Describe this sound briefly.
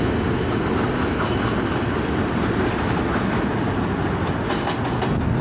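R46 subway train pulling out of the station.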